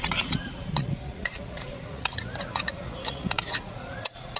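Stainless-steel cup clinking and rattling as shredded raw mango and spice masala are tossed and stirred by hand in it: irregular sharp clicks and taps.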